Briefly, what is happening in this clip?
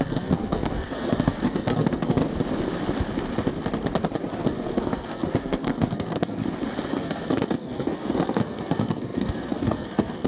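Fireworks display: a dense, unbroken run of bangs, pops and crackles from shells bursting in quick succession.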